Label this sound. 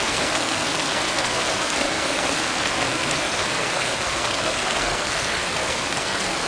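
rain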